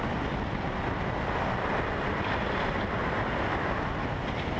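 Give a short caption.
Rally car engine running hard at speed, its pitch rising and falling again and again with the revs, over a constant rush of tyre, gravel and wind noise.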